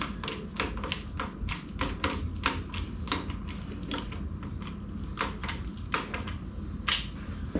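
Piston ring compressor being tightened around a Chevy 350 piston with its ratchet key: an irregular run of small, sharp ratchet clicks, about three a second, as the rings are squeezed into their grooves before the piston goes into the bore. A faint steady hum lies underneath.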